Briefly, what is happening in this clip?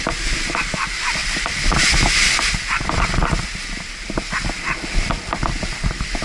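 Wind buffeting the action camera's microphone in repeated loud surges, mixed with rustling and sharp snaps of an Edel Power Atlas paraglider wing's nylon fabric and lines as it is kited overhead.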